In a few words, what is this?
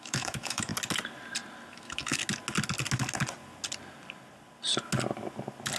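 keyboard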